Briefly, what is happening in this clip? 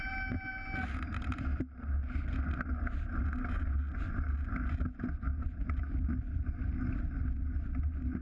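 Mountain bike riding over a rough dirt trail, heard from a handlebar-mounted camera: a steady rumble and rattle of the tyres and frame over the ground, with wind on the microphone and scattered knocks from bumps.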